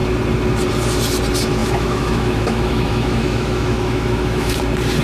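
A steady background hum with a constant tone, under a few faint rustles and soft taps of an old paper instruction booklet being picked up and handled.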